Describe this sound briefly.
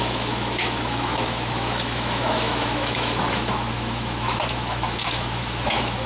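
Tofu pieces deep-frying in a commercial fryer's oil.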